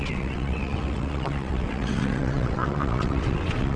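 A badminton racket strikes a shuttlecock with a single sharp tick about one and a half seconds in, over a steady low outdoor rumble. There are a few short nasal calls, one just after the start and a small cluster near three seconds.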